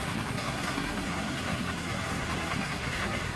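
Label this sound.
tractor engine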